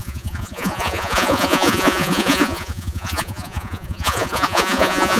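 Muddy pond water sloshing and splashing as a toy car is swished back and forth in it by hand to wash it, coming in repeated surges.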